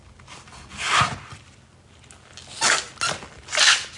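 A slab of thick green slime being cut with a knife and then squeezed in a fist, giving about five short, noisy squishes that get louder toward the end.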